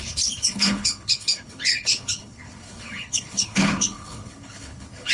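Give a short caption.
Lovebirds chirping.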